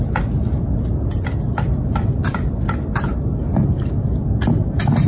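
Wire whisk stirring grated carrots into a wet mixture in a glass bowl: irregular light clicks and scrapes of the wires against the bowl, coming faster and louder near the end.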